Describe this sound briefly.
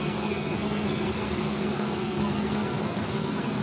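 Steady machinery drone with a constant low hum, broken by a few brief high hisses.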